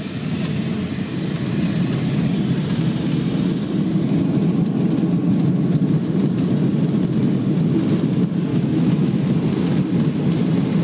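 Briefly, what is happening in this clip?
A Boeing 737-300's CFM56-3 turbofan engines in reverse thrust during the landing rollout, heard inside the cabin beside the wing.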